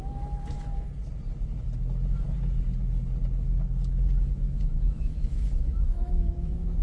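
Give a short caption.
Low, steady engine and tyre rumble heard inside an SUV's cabin as it drives slowly over a rocky gravel track, the engine note shifting a little in pitch with speed. Faint voices talk in the background.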